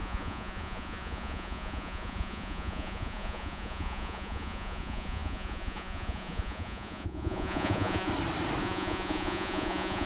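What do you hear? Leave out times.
Komatsu PC200-8 excavator's diesel engine running under hydraulic load.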